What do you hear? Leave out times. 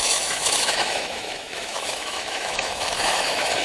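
Skis hissing and scraping over snow on a downhill run.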